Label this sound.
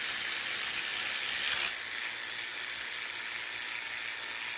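impact driver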